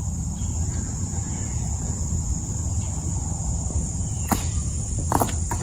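Steady high-pitched insect chorus, with two sharp knocks about four and a half seconds in.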